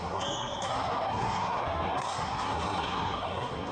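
Badminton play on a wooden hall floor: shoes squeaking briefly on the court twice, and a sharp racket strike on the shuttlecock about two seconds in, over the hall's steady background noise.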